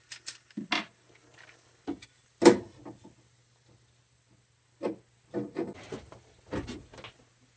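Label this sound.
cordless drill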